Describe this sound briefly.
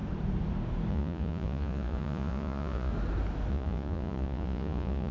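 Steady rumble of city road traffic.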